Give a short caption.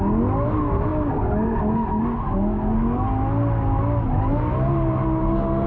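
Audi R8's 5.2-litre V10 through a valved exhaust, revving hard and unevenly with tyre squeal as the car is driven in donuts.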